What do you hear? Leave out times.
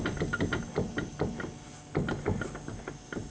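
Chevrolet Cavalier front wheel being rocked by hand, its hub clunking and clicking in rapid, irregular knocks. This is play in the wheel hub, which the owner blames on a newly replaced wheel bearing that has already failed.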